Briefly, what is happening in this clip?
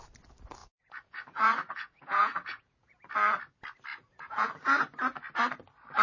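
Mallard duck quacking.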